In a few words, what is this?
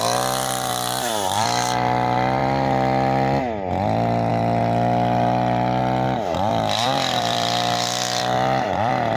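chainsaw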